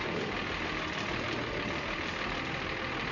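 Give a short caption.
Old farm tractor's engine running steadily, heard from the driver's seat as the tractor moves slowly.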